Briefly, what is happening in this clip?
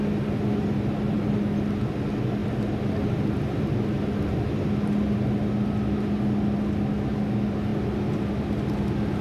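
Steady, loud hum of an MTR station platform.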